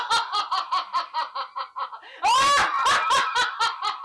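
A loud, high-pitched villain's cackling laugh in quick 'ha-ha' pulses, about four or five a second, from the demon (Rakkasi) character on the stage TV. About halfway through it breaks into a shrill shriek that rises and falls.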